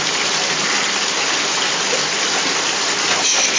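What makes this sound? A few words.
hiss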